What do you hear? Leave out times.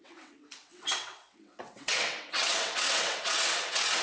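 Metal dust-extraction pipe being handled and pushed into its fittings overhead: irregular knocks and clatter of sheet-metal duct parts.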